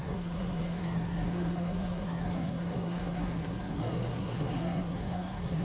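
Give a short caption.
Side-by-side UTV engine running at steady throttle, heard from inside the open cab on a dirt trail.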